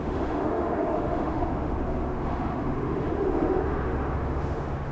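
Steady drone of a B-25 Mitchell's two radial piston engines.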